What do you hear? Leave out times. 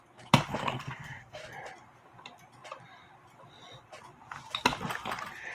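Pliers working at a stubborn tapered pin in a brass clock movement.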